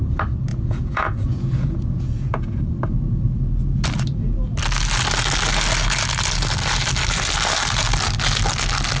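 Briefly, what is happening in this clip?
A few light clicks.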